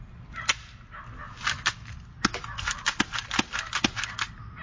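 Spring-powered Walther PPQ airsoft pistol clicking and snapping as it is handled, cocked and fired. There are a few sharp clicks in the first two seconds, then a quick run of them.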